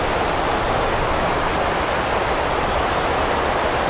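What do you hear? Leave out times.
Steady rush of flowing river water.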